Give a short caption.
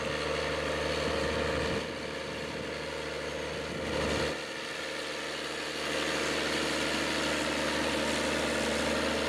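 Diesel engine of a 535-horsepower Case IH Steiger 535 articulated tractor running steadily under tillage load as it pulls a coulter chisel through the soil.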